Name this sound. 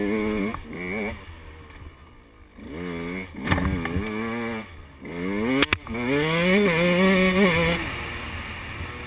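dirt bike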